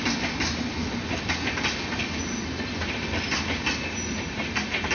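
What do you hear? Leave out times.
LHB passenger coaches passing at close range.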